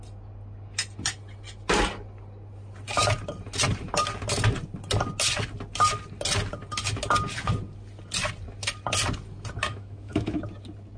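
Wooden pestle pounding shredded green papaya in a clay mortar, with a metal spoon knocking and clinking against the mortar as it turns the salad. There are a few knocks early, then a rapid irregular run of knocks with ringing spoon clinks from about three to nine seconds in, then only scattered knocks.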